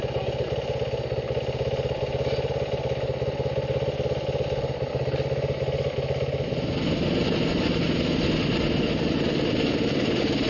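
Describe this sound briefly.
Road-legal trail motorcycle engine ticking over at idle.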